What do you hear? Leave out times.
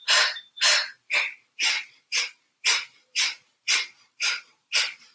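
Kapalabhati (breath of fire) breathing.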